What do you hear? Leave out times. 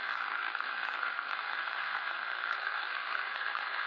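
Superstar 6900N CB radio receiving on upper sideband around 27.575 MHz: a steady hiss of band static from its speaker with no readable reply. The distant station has faded out as propagation dropped.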